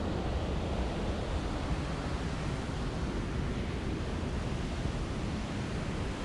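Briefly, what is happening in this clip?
River water rushing through rapids in a canyon: a loud, steady rush of water noise.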